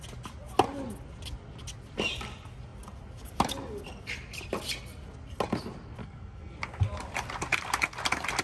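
Tennis rally on a hard court: rackets strike the ball and the ball bounces, sharp hits about a second apart. Near the end, scattered clapping as the point finishes.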